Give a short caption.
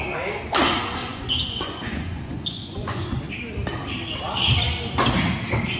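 Badminton rally.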